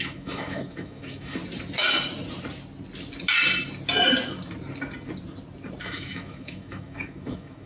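Metal spoon clinking and scraping against a ceramic plate while eating, with three sharper clinks about two, three and a half and four seconds in amid quieter small scrapes.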